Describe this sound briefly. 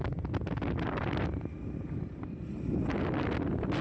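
Heavy wind buffeting on the microphone and road noise from a moving vehicle.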